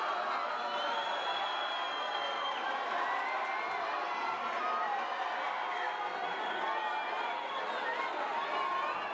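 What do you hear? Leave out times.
Arena crowd cheering and shouting after a knockout, many voices overlapping at once.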